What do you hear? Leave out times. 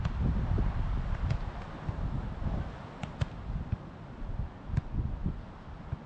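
Wind buffeting the microphone in gusts, with occasional sharp slaps of a volleyball being struck by hand during rallies.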